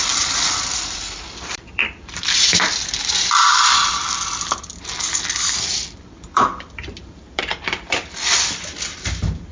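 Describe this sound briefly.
Dry rice grains poured from a plastic measuring cup into a plastic rice-washing bowl.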